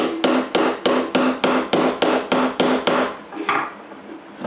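A flathead screwdriver is struck to drive it into the glued seam of a plastic smart-plug case: about a dozen sharp blows, roughly three a second, each with a short ringing note. The blows stop about three seconds in and two lighter taps follow.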